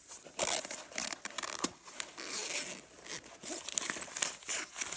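Hands rummaging inside a nylon bag: the fabric rustles and crinkles in irregular bursts, with its zipper rattling.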